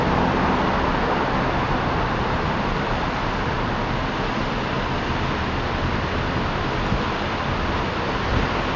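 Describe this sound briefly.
City street traffic: a steady roar of passing vehicles.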